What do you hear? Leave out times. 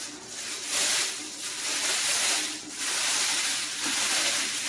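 Clear plastic bag rustling and crinkling in repeated swells as it is untied and pulled off a large boxed appliance.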